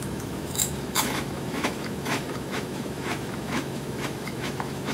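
A person chewing a bite of Lay's Poppables, a light, puffed potato snack: faint, irregular crunches, about two or three a second.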